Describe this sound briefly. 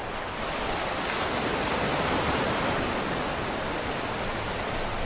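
Ocean surf breaking and washing over a rocky shore.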